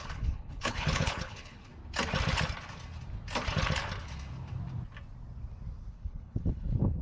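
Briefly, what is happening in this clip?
Small single-cylinder gasoline engine on a pressure washer being pull-started over and over, about a dozen quick yanks of the recoil cord in groups. The engine turns over on each pull but does not keep running: it has not yet fired up after sitting for years with old fuel and a freshly cleaned carburettor.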